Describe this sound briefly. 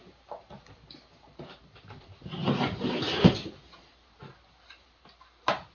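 Plastic housing and cover parts of a new Proyama chainsaw being handled: a few light clicks.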